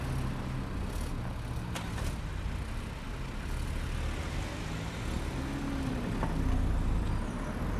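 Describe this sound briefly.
Road traffic: cars and a van driving past close by, engine hum and tyre noise rising and falling as each one passes.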